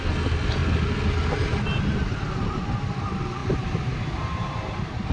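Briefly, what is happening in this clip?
Steady wind noise on the microphone over a scooter's engine and tyres running at road speed.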